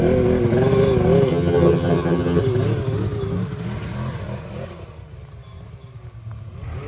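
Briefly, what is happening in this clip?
Polaris 9R snowmobile's two-stroke engine running through a freshly fitted aftermarket exhaust can, its pitch rising and falling as it is ridden.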